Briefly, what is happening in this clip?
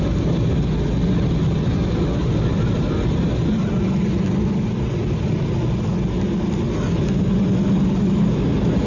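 Airbus A319 cabin noise while the jet rolls on the ground after landing: a steady, loud low rumble of the engines and the wheels on the pavement.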